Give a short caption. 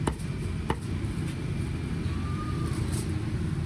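Meat cleaver chopping crisp-skinned roast deboned pork leg on a thick wooden chopping block: irregular runs of sharp knocks. A steady low street-traffic rumble sits underneath.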